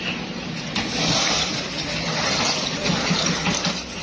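Dry batasha sugar discs clicking and rustling lightly against each other as a hand scoops them up from a heap, with a cluster of small clicks near the end, over a steady hissy background noise.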